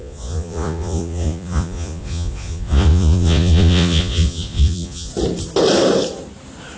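A long knife sawing back and forth through a rolled brioche dough log filled with Nutella and chopped nuts, in faint rasping strokes that grow quicker and louder about two and a half seconds in, followed by a couple of brushing sounds.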